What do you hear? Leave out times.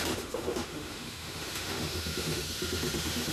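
Lego combat robots clashing.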